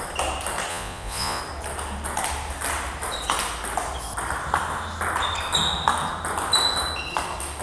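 Table tennis ball clicking off the table and paddles, a run of short, bright ticks at an irregular few per second.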